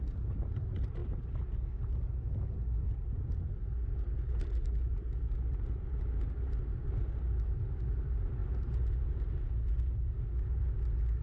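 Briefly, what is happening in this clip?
Wind buffeting the microphone of a bicycle-mounted camera while riding, a steady low rumble.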